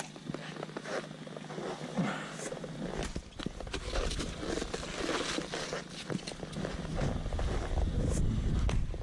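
Splitting axe striking firewood rounds on a chopping block, a sharp crack about every three seconds, with quieter shuffling and handling noise between strikes.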